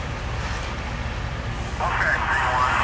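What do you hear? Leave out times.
Loram rail grinder running with a steady low engine rumble as it approaches.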